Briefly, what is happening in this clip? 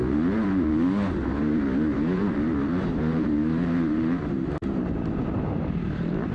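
Motocross bike's engine heard from on board, revving up and down over and over as the rider accelerates, shifts and rolls off around the track.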